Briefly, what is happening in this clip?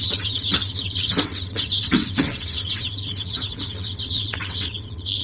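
A brood of young chicken chicks peeping continuously, many short high chirps overlapping into one steady chatter, over a steady low hum, with a few soft knocks here and there.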